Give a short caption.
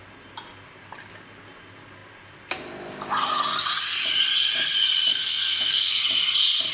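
Steam wand of a Ferratti Ferro FCM 3012 espresso machine steaming milk in a stainless pitcher.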